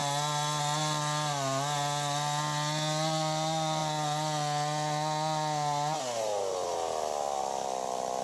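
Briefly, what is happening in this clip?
Ported Stihl 026 two-stroke chainsaw cutting through a silver maple log at high speed.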